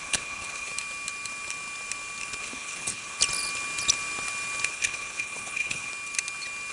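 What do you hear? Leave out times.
Scattered light clicks and taps of wooden parts and a bar clamp being handled on a workbench, irregular and sharp, over a steady high-pitched electrical whine.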